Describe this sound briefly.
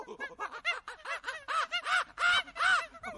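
A troop of macaques calling over one another.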